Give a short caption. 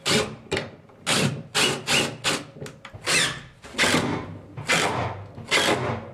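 DeWalt cordless drill run in about a dozen short trigger bursts, boring into stacked plywood.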